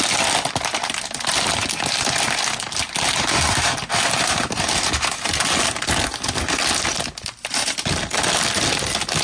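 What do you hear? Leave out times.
Clear plastic LEGO parts bags crinkling as they are handled and torn open: first the large numbered bag.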